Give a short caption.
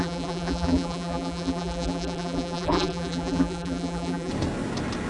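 Steady rumble of a police patrol car's cabin, heard from the rear prisoner compartment.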